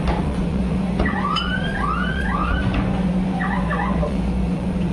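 Steady low machine hum, with three quick rising-and-falling siren-like wails about a second in, and a few light knocks.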